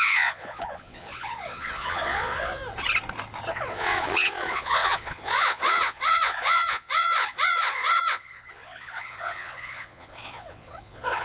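Amazon parrots screaming and squawking: a loud scream at the start, then mixed squawks and chatter. Next comes a run of about six repeated arched calls, roughly two a second, ending with quieter calling near the end.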